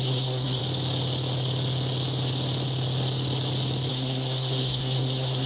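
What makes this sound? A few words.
aircraft engine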